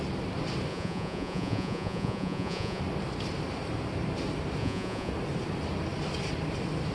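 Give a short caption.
Steady low background rumble, with a few faint, irregular swishes of a shop towel being wiped over a truck's painted door.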